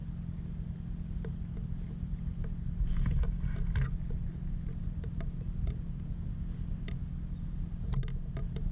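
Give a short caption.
A cat chewing dry kibble.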